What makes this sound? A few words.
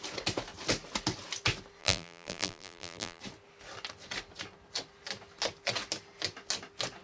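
slime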